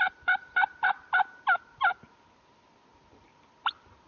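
Wild turkey yelping: a quick run of about eight evenly spaced yelps, then a short pause and two more sharp notes near the end.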